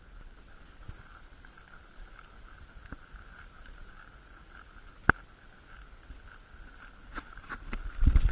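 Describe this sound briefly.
Horse walking on a sandy trail, soft hoof thuds under a steady low rumble, with a couple of sharp clicks.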